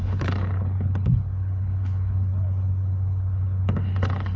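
Handling noises on a plastic fishing kayak: small creaks and clicks, with one sharp knock about a second in, over a steady low hum.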